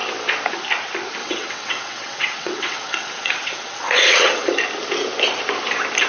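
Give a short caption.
Close-miked eating sounds: soft chewing and small wet mouth clicks throughout.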